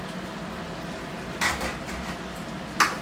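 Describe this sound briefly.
Oil sizzling steadily in a steel kadai as a potato chop deep-fries.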